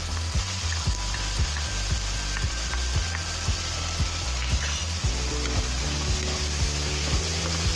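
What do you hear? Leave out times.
Sliced pork ear, onion and chili sizzling in a hot nonstick wok, stirred and scraped round with a wooden spatula.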